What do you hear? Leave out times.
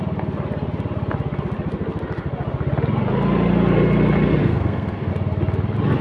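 Small motor scooter engine running under way, with a quick, even pulsing beat.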